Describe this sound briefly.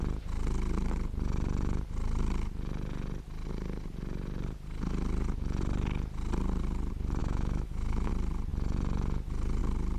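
Blue British Shorthair cat purring steadily and loudly, close up, while its head and chin are stroked. The purr swells and eases in a regular rhythm with each breath.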